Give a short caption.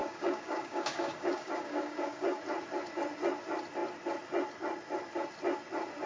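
G scale model steam locomotive running in place on roller stands.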